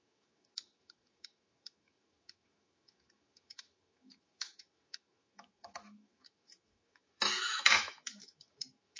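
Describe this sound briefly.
Small clicks and taps of a screwdriver and plastic toy-train parts being handled and unscrewed on a tabletop.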